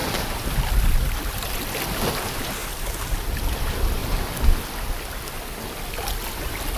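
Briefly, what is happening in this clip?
Wind buffeting the microphone over the rush of sea and waves around a sailboat under way offshore, swelling and easing with the gusts.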